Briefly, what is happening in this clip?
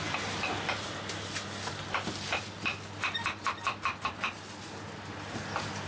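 Crinkle-cut knife chopping slices off a firm white fruit over a wooden cutting board: a few scattered sharp cuts.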